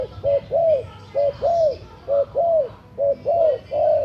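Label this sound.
dove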